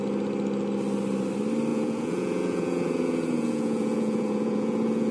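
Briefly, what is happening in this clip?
Maruti Suzuki Zen's G10B petrol engine revving under heavy load while towing a larger SUV. Its pitch rises and falls several times.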